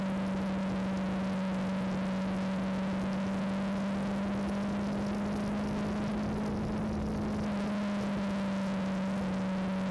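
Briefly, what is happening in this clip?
Kawasaki Ninja parallel-twin motorcycle engine cruising at a steady speed, with constant wind and road noise.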